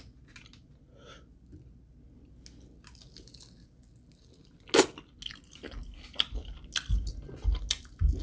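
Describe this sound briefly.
A person chewing and biting into crispy fried chicken wings, with many short sharp crunches.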